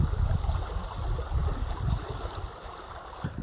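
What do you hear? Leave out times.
Gusty wind buffeting the microphone over the steady flow of a small creek.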